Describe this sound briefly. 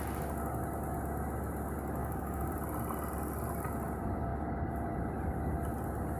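Single-thread chain-stitch fur sewing machine running steadily at high speed, overcasting the edge of a fabric strip.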